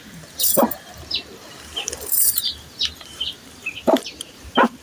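Metal spoon knocking and scraping faintly against an opened animal skull as brain is scooped out: a sharp click about a second in, a short scrape midway, and two more clicks near the end.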